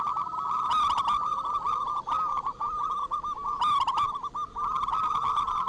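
Zebra dove (perkutut) cooing: a continuous run of fast, trilled coo notes. Two short, sharper bird calls cut in, about one and three and a half seconds in.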